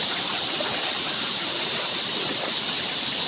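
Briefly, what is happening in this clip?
Shallow rocky river flowing over and around boulders: a steady, even rush of water with a bright hiss that does not change.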